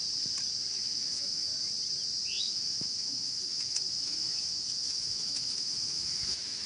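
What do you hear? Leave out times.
Insects chirring outdoors: one steady, high-pitched drone.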